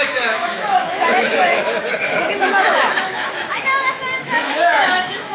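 Crowd chatter: many people talking at once in a large room, with a sharp click about four and a half seconds in.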